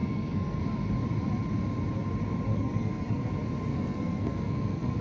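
Steady cabin noise inside a jet airliner descending on its landing approach: a low rumble of engines and rushing air, with a thin steady whine above it.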